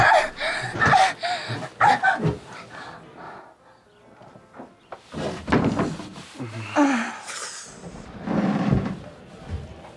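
Wordless human vocal sounds in short bursts, with a quiet pause about three and a half seconds in before they resume.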